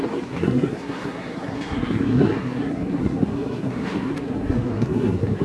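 Wind rumbling on the microphone over open water, with faint voices now and then.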